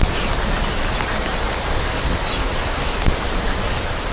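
Steady rain hiss on an outdoor wildlife camera microphone, with a couple of sharp ticks of drops striking it and faint high chirps of small creatures behind.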